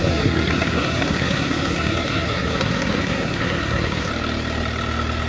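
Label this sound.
engine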